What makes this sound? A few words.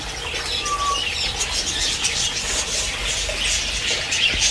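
bird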